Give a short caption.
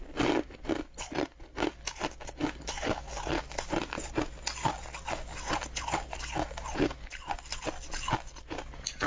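Slabs of frosted ice being bitten and chewed up close.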